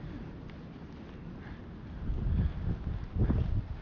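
Wind buffeting the microphone in low, rumbling gusts, stronger in the second half.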